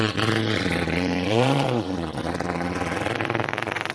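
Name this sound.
car engine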